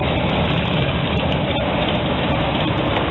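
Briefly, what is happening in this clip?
Loud, steady street din of motorcycle engines running and passing, with crowd voices mixed in.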